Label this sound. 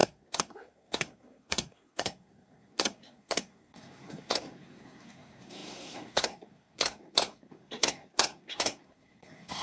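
impact driver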